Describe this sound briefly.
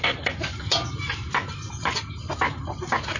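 Cleaver chopping a carrot on a chopping board.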